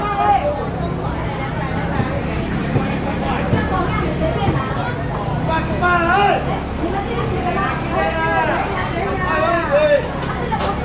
Minxiang St., Zhonghe Dist., New Taipei City - Traditional Market
In the Market, Traffic Sound, Zoom H4n